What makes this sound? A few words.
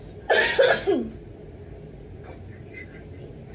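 human voice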